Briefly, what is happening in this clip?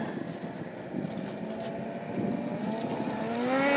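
Ski-Doo 440 snowmobile's two-stroke engine running hard as the sled skims across open water, its whine rising and falling with the throttle.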